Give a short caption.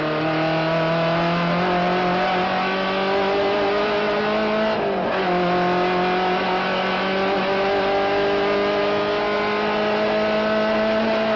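Volkswagen Gol rally car's engine driven hard on a gravel road, heard from inside the cabin.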